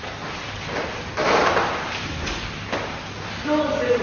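A manual wheelchair rolling across a hard floor, with a scraping rattle about one and a half seconds in and two sharp clicks. A voice starts near the end.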